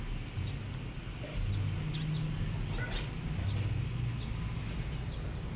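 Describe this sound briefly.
Kittens eating wet food off a paper plate: scattered short clicks and smacks of chewing and licking over a steady low rumble.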